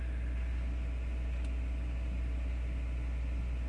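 A steady low hum with an even hiss over it, the background noise picked up by a webcam microphone, holding unchanged throughout.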